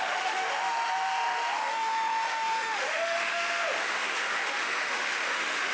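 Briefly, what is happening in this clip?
Audience applauding steadily.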